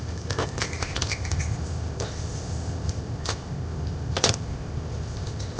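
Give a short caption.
Squirrel cracking open a peanut shell with its teeth.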